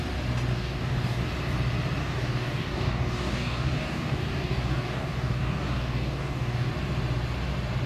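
Steady low rumble and hum of a stainless-steel commuter rail car, heard from inside its vestibule.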